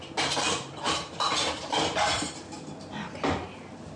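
Pot lids and pans clattering together as they are handled, a quick run of clanks over about two seconds and one more clank near the end.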